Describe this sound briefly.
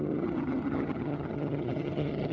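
Racing supermoto motorcycle engine heard from a camera mounted on the bike, revving up hard and dropping back again and again as it accelerates through the gears out of corners and shuts off for braking.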